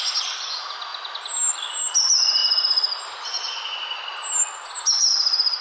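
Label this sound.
birds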